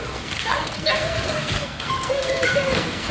In einem Discounter Geschäft. Der Klang der elektronischen Kassen, die Einkaufswagen und Stimmen.
Inside a discounter store. The sound of the EDC tills and shopping carts with voices.
Projekt - Stadtklang//: Hörorte - topographic field recordings and social ambiences